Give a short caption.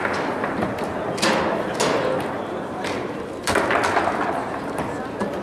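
Foosball table in play: sharp, irregular knocks and clacks of the ball being struck and trapped by the players' figures and of the rods banging, some much louder than others, over background chatter.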